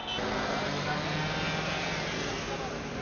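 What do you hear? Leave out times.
Car horns honking in repeated short toots over crowd noise.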